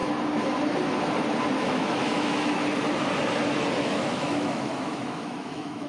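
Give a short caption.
An LHB-coached electric express train running past close to a platform: steady rumble and wheel clatter over the rail joints, with a low steady hum.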